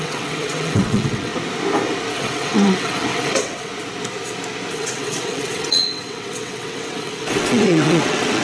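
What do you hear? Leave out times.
Wooden chopsticks tapping and scraping against ceramic bowls in irregular light clicks while pork rolls are turned in flour and panko.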